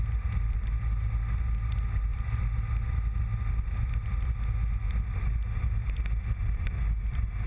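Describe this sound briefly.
Honda VFR750 motorcycle's V4 engine running at a steady cruising pace, with a heavy, steady low rumble under it.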